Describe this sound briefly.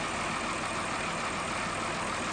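Komatsu WA320 wheel loader's diesel engine idling steadily, heard up close with the engine side panel open, still warming up after a cold morning start.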